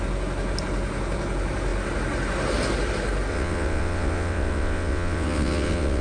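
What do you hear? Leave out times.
Vehicle engine and road noise heard from inside a moving vehicle, running steadily with a few short knocks.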